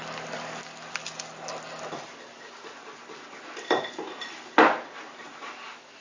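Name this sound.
whisk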